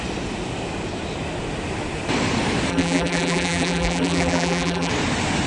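Sea surf washing over and around coastal rocks, a steady rushing noise with a low rumble under it. About two seconds in it jumps abruptly louder.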